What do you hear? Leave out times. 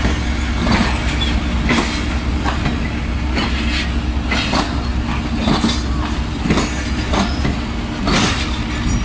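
Passenger train coaches passing close by.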